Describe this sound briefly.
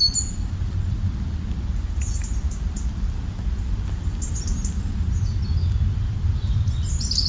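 Small birds chirping.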